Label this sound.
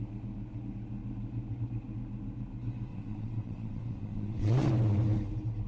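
car engine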